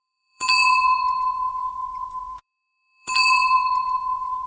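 Bell-like ding struck twice, about half a second in and again past three seconds. Each strike rings on one clear tone that fades and then cuts off abruptly about two seconds later.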